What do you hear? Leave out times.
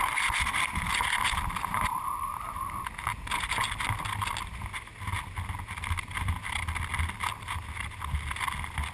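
Wind buffeting a GoPro camera as it hangs from a kite line: an uneven rushing with rapid rattling and knocking, rising and falling with the gusts.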